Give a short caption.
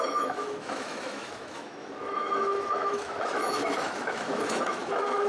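A PCC streetcar rounding a tight curve at close range: its steel wheels squeal on the rails in a few steady tones that come and go, with sharp knocks as the wheels cross the track joints, loudest as the car passes.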